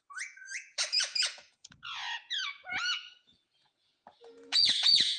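Indian ringneck parakeet calling: a run of short chattering calls gliding up and down in pitch, then a loud harsh squawk about four and a half seconds in.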